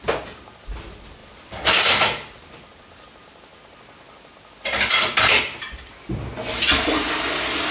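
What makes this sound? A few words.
water tap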